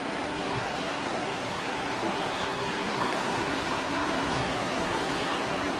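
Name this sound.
ocean waves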